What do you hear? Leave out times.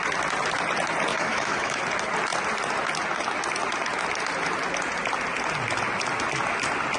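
An audience applauding.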